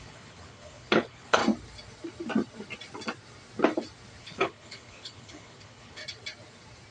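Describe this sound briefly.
Plastic scooter body panels being handled and worked loose by hand.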